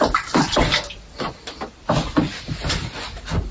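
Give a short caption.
Small objects being handled on a work bench: an irregular run of light clicks, taps and knocks.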